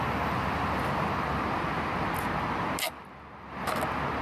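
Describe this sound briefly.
Steady outdoor background noise with a low hum, broken by a few sharp clicks.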